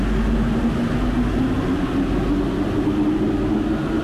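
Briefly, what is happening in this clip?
Alstom MP-05 rubber-tyred metro train accelerating.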